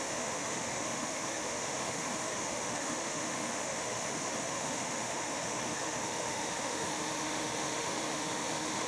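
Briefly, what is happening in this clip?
Bee vacuum running steadily, its motor giving a constant hum and whine as the hose sucks up honey bees.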